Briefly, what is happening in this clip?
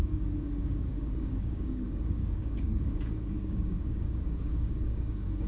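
Cab of a BLS RABe 515 'MUTZ' double-deck electric multiple unit.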